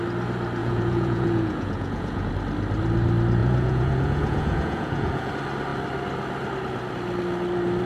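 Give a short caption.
Kubota M6040SU tractor's diesel engine running under load as it drives a rear rotary tiller through paddy mud. The engine speed rises and falls again and again.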